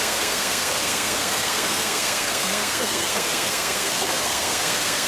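Steady rush of water from a small artificial waterfall splashing into a rock pool, with faint voices of people underneath.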